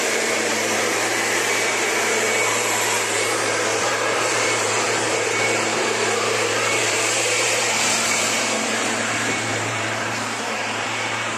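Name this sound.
brushcutter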